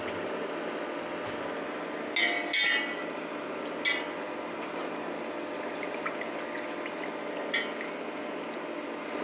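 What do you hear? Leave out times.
Wet raw meat-and-bone pieces being scooped by hand from a steel bowl and dropped into a pot, with soft squelching.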